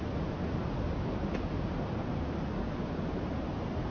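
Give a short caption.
Mountain stream rushing over rock cascades: a steady, even roar of white water.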